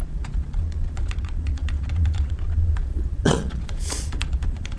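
Computer keyboard typing: a run of quick key clicks over a steady low hum. About three and a half seconds in, the keys give way to a short, louder hiss-like rush of noise.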